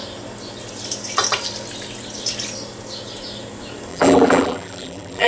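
Milk poured quietly from a glass measuring cup into a stainless steel mixing bowl, then a sharp double clink of kitchenware about three and a half seconds in.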